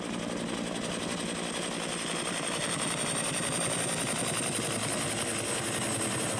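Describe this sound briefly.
Red two-bladed Bell Huey-type helicopter flying low overhead: steady rotor beat with a high turbine whine that runs throughout.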